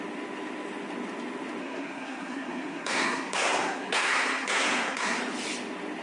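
A hammer striking about five times, roughly half a second apart, starting about two and a half seconds in, tapping down the edge of a PVC floor sheet. A steady hum runs underneath.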